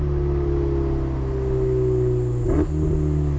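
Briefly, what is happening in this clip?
Ferrari 488 Spider's twin-turbocharged V8 running under way.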